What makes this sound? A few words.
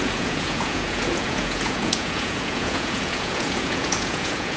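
rain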